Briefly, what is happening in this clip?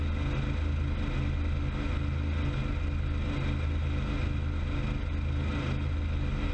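Motorboat engine running steadily under way over the rush of churning prop wash and spray behind the boat, running smoothly.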